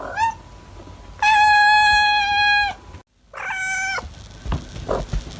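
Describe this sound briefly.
Domestic cat meowing.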